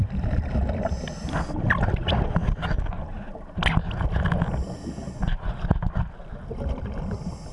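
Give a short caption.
Diver's exhaled air bubbling out of a surface-supplied full-face mask, heard underwater.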